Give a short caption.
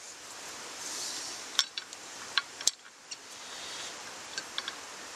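Metal lug bolts clicking and clinking now and then as they are threaded by hand onto a trailer wheel hub, over a steady background hiss.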